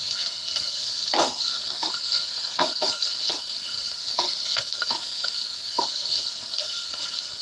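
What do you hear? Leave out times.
Spatula clicking and scraping against a stainless steel pan while stirring sliced shallots. The clicks are faint and irregular.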